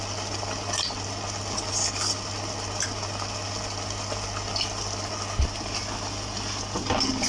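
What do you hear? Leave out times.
Thick curry being stirred in a clay pot, with scattered scrapes and clicks of a spoon and wooden spatula against the pot over a faint simmer.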